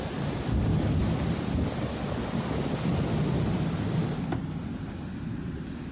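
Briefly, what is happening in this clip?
Severe storm wind buffeting the microphone, with driving rain.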